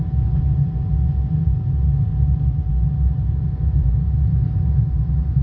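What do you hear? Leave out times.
Jet airliner cabin noise in flight: a steady low rumble with a faint steady whine above it, heard from inside the cabin.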